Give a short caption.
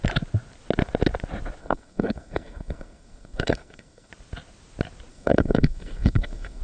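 Handling noise from an action camera in a waterproof housing on a pole.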